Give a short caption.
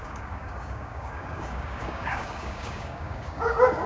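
A dog whimpering.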